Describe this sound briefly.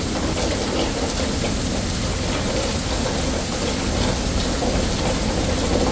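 Steady rain falling, with thunder rumbling.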